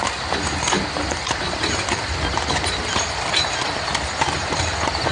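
Horse-drawn carriage on the move: horse hooves clip-clopping in an uneven run of knocks, over a steady low rumble of the carriage rolling.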